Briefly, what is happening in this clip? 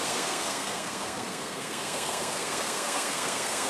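Sea waves washing in and breaking against a rocky shore.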